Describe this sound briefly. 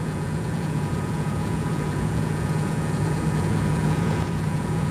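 Cabin noise of an ATR 72-200 turboprop on final approach.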